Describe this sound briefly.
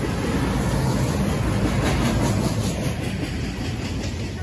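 Double-stack intermodal freight train rolling past: a steady rumble of steel wheels on rail, with a few faint clicks.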